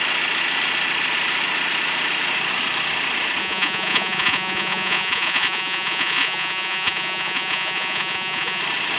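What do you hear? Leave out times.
Engine running at a steady idle, unchanging throughout.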